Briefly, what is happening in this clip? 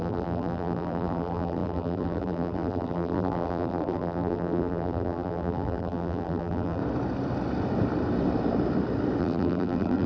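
De Havilland Dash 7's four Pratt & Whitney PT6A-50 turboprops running at taxi power: a steady propeller drone with a high turbine whine.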